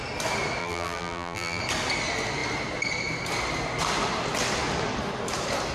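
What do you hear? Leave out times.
Badminton rally: sharp cracks of rackets striking the shuttlecock come at irregular intervals.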